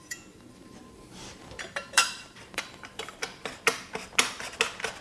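Metal exhaust mid-pipe clinking and scraping against the header pipe and frame as it is slipped on and positioned by hand: a string of light, irregular metallic clicks and knocks starting about one and a half seconds in.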